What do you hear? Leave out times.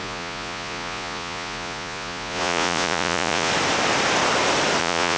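Lake Superior waves washing and breaking against a rocky shoreline, a steady rush of surf.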